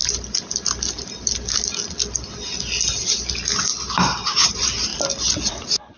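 Wooden spoon stirring flour and liquid into dough in a bowl: quick, irregular scraping strokes with clicks and knocks of the spoon against the bowl's sides, one sharper knock a little past three and a half seconds in. The stirring stops abruptly about five and a half seconds in.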